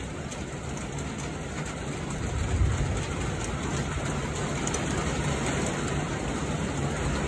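Heavy storm rain pouring down, getting louder over the first three seconds and then steady.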